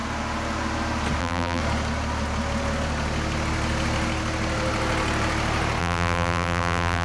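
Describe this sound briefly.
The 2005 Dodge Ram's 5.9L Cummins common-rail inline-six diesel idles after a full-throttle dyno pull, a steady low engine drone, while the wheels and dyno rollers coast down and add a steady rushing noise.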